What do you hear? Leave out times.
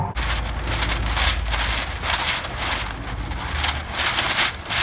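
Wind rumbling on the microphone while a large paper sheet rustles and flaps in repeated bursts of hiss.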